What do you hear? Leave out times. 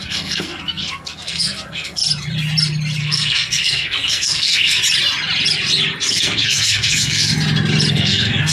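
Birds chirping rapidly and continuously in quick, high chirps, with a low hum coming and going underneath.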